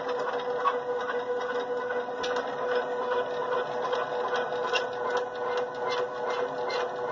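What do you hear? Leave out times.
Stepper motors of a homemade 3D printer driving the Z axis up and down: a steady motor whine with a dry rubbing squeak, because the Z axis is dry and needs grease.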